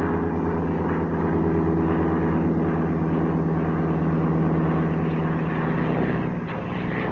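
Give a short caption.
Single-engine propeller aircraft running steadily in flight.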